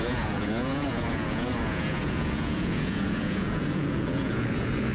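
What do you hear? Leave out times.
TM Racing 250 motocross bike engine heard from onboard, revving up and down repeatedly as the rider accelerates, shifts and backs off around the track, with wind and track noise beneath it.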